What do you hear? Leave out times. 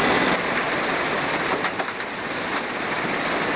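Construction-waste recycling plant running, its loaded conveyor belts carrying crushed soil and rubble: a steady, even mechanical noise with a few faint clicks.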